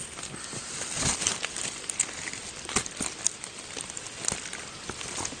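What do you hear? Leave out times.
A tarp crinkling and rustling as it is pulled and spread by hand.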